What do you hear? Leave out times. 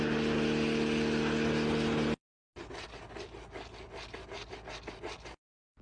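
Car-detailing work sounds, spliced with abrupt cuts. A bristle brush scrubs a soapy door jamb.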